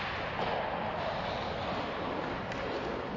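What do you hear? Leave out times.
Ice hockey skates scraping and carving on rink ice amid stick clatter.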